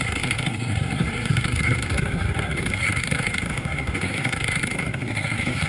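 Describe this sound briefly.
Boat engine running steadily while the boat is under way.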